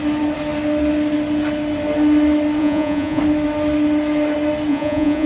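Woodworking machinery running steadily: a constant mid-pitched whine with its overtones, swelling and easing slightly in level, over a faint low rumble.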